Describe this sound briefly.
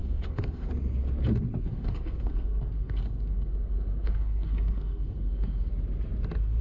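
Off-road 4x4 driving slowly over a rough trail, heard from inside the cab: a steady low engine and drivetrain rumble with frequent sharp knocks and rattles from the body and suspension over the bumps.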